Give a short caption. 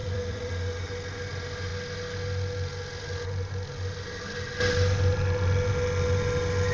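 CNC wood lathe running: a steady whine over a low motor hum, with the noise of the knife cutting into the spinning newel blank.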